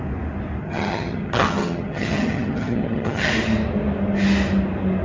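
A woman breathing hard under exertion during weighted kettlebell lunges: short, forceful breaths about once a second.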